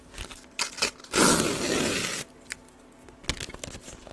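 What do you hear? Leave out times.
A courier envelope being torn open.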